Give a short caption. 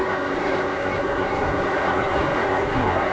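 Airbus A321neo jet engines on landing approach and rollout.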